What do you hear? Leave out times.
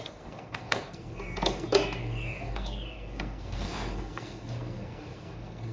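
Fabric being handled and fed under a sewing machine's presser foot: scattered soft clicks and short rustles over a low steady hum.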